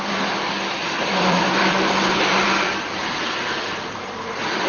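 Road traffic passing: a steady rushing noise that swells twice, once about a second in and again near the end, over a faint steady hum.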